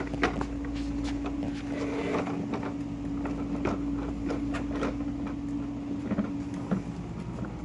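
Plastic toy tricycle wheels rolling over concrete, with irregular clicks and clatters over a steady low hum.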